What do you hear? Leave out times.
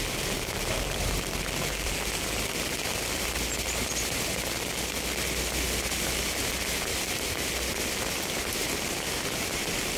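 Steady rain falling on a surface, a dense even patter with many individual drops ticking and a couple of sharper drop clicks.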